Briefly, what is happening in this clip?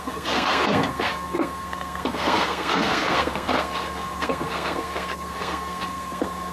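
Scattered light knocks, clicks and rustles of a person moving about and handling things in a small room, over a faint steady electrical hum with a thin whine.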